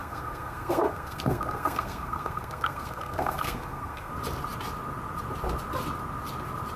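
Maltese puppy's paws and claws tapping and scratching on the tile floor and the plastic pen panel, with a knock about one and a half seconds in and a couple of short, faint whimpers. A steady high tone runs underneath.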